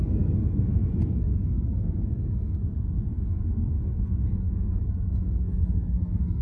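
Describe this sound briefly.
Airliner cabin noise during the landing rollout: a steady low rumble of the engines and the wheels on the runway as the plane slows after touchdown.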